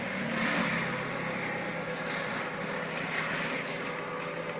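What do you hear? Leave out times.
Bobcat compact track loader's diesel engine running steadily under load while its forestry mulcher head grinds through brush, with louder spells of shredding noise coming and going.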